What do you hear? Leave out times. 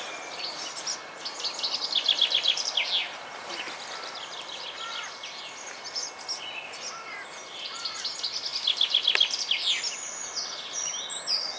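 Wild songbirds singing.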